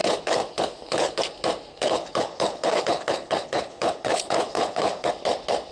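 Rifle fire from a ship's armed guards at an approaching pirate skiff: one shot, then a fast, steady string of sharp shots, about five a second.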